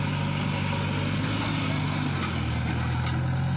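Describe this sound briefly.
JCB 3DX backhoe loader's diesel engine running as the loader works.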